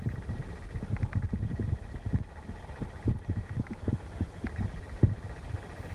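Creek water heard through an underwater camera: an irregular run of low thuds and knocks, several a second, over a low rumble.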